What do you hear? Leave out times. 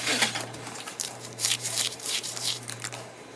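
Plastic Oreo cookie packaging being torn and crinkled, a run of irregular crackles.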